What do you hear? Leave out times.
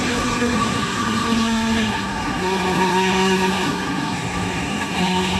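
Small two-stroke nitro glow engine of a 1/10-scale XRAY RC car idling steadily on the bench.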